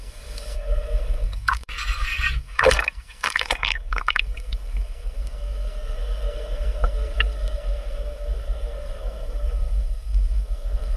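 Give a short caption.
Muffled underwater sound picked up by a submerged camera: a deep steady rumble and a droning hum, with sharp knocks now and then.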